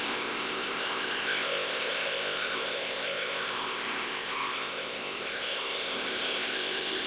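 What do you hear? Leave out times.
Black Eagle hair dryer blowing steadily, loud, its rushing air swelling slightly and easing back a few times as it is moved over the hair.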